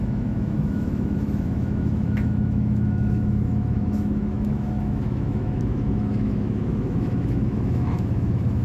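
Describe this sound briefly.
Inside the carriage of a V/Line diesel passenger train running along the line: a steady low engine hum over the rumble of the wheels on the track.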